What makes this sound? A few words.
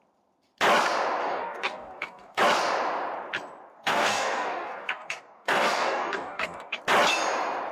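pistol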